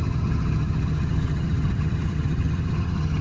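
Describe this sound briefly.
Yamaha V-Star 1300's V-twin engine running steadily at low road speed, a low, even note that neither rises nor falls.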